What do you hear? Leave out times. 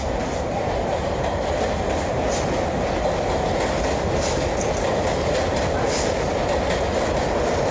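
New York City subway 6 train running along an elevated station: steady, loud wheel and rail noise with clickety-clack from the rail joints.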